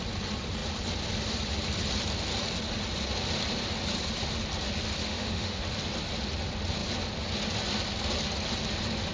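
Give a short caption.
Heavy storm surf breaking over shoreline rocks, a continuous wash of crashing waves, with wind rumbling on the phone's microphone.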